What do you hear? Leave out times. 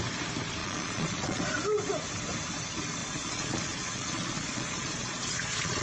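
Pet parrots bathing in water. First a budgie splashes in a steel bowl over a low hum.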